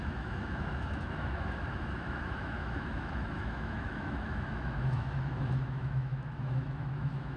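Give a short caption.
Cabin noise of an E233-series electric commuter train running at speed: steady wheel-on-rail noise.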